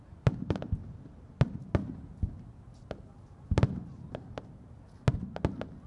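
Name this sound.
fireworks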